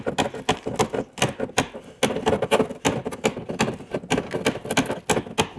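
Hand cutters snipping off the little tabs left by a staple repair on a plastic snowmobile hood: a quick, irregular run of sharp clicks, a few a second.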